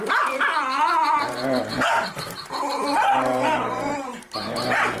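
Miniature schnauzer growling and barking in a long, wavering run while attacking a toy robot dog, with a short break near the end before one more bark.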